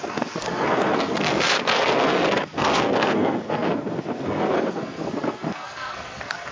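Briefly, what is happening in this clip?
Indistinct nearby voices talking, mixed with wind noise on the microphone.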